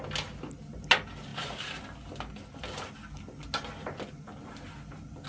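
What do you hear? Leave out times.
Irregular light knocks and clicks, about a dozen.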